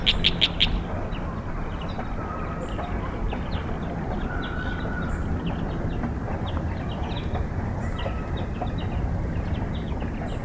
Kunkel Lake, Ouabache State Park, Bluffton, IN, USA - Sounds from the beach, a paddleboat, and a cicada, Ouabache State Park, Bluffton, IN 46714, USA
Sounds from the beach, a paddleboat, and a cicada at Ouabache State Park. Recorded at an Arts in the Parks Soundscape workshop at Ouabache State Park, Bluffton, IN. Sponsored by the Indiana Arts Commission and the Indiana Department of Natural Resources.
Indiana, USA, 21 July